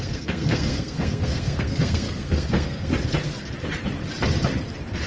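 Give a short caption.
A passenger train rolling along, heard from an open car: a steady rumble with wheels clacking over the rail joints.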